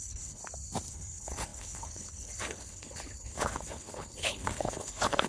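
Irregular footsteps with a few light knocks, over a steady high-pitched insect trill.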